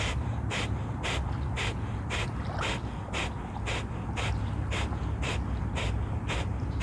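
Kapalbhati (fire breath): a man's sharp, forceful exhalations through the nose in an even rhythm of about two a second, growing fainter toward the end.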